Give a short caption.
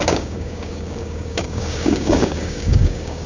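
Metal frame of a folding camping wagon clicking and clacking as it is pulled out of a car boot and opened out on the ground.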